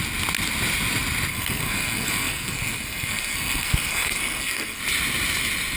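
Dragonfly 800 trimaran under sail: a steady rush of water and wind noise, with a sharp tap about half a second in and a couple of fainter taps later.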